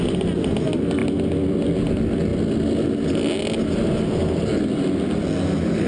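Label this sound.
motorcycle engine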